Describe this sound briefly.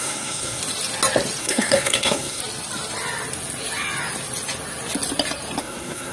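Masala sizzling in hot oil in an aluminium kadai, with a metal spatula scraping and knocking against the pan.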